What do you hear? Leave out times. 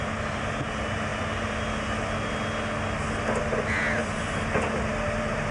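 Crawler excavator's diesel engine running steadily while it works, with a few short knocks.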